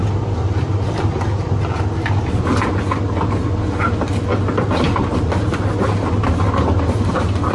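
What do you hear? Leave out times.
Long rubber dishwashing gloves being tugged and peeled off by hand: irregular rubbery rustles, squeaks and slaps.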